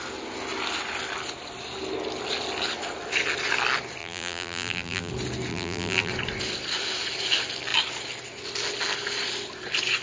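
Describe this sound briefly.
A German shepherd mouthing and chewing a running garden hose, with many sharp clicks, a few brief high-pitched sounds from the dog, and the hiss of water spraying from the hose.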